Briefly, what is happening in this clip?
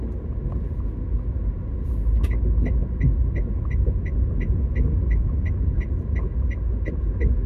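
Car running slowly, heard from inside the cabin, with a steady, evenly spaced ticking of the turn-signal indicator.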